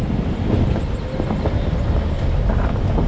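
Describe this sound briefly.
Off-road vehicle driving through loose sand: a heavy, low engine rumble.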